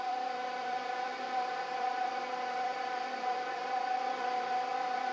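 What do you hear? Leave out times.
Paul O Abbe stainless ribbon blender running empty, its drive giving a steady mechanical whine of several held tones over a rushing noise. The sound grows louder.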